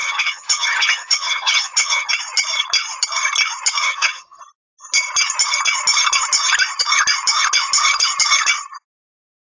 Sound effects > Objects / House appliances
stirring-liquid-in-cup
A spoon swirling liquid inside a cup. Recorded with Zoom H6 and SGH-6 Shotgun mic capsule.
stirring, liquid, kitchen, stir, mug